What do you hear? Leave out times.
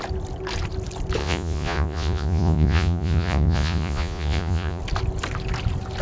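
Water splashing and slapping against a small Snark sailboat's hull as it sails, in many quick irregular splashes. Wind gusts buffet the microphone with a low rumble, and a faint steady hum runs underneath.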